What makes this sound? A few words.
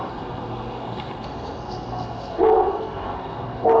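dog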